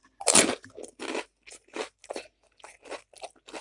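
Crisp panipuri shell bitten and crunched in the mouth: one loud crunch about half a second in, then a run of quick crunching chews, about two to three a second.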